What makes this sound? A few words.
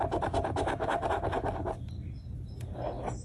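scratch-off ticket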